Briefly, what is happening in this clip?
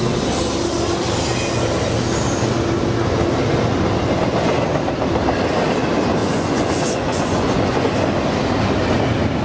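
Diesel locomotives leading a double-stack container train approach with their engines running and growing louder.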